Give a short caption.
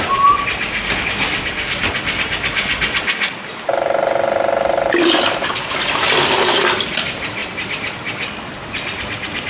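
Whistling: a short tune of four notes stepping down.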